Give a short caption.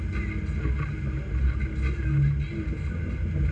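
Outboard motor of a small aluminium boat running steadily at speed, with wind on the microphone and water rushing past the hull.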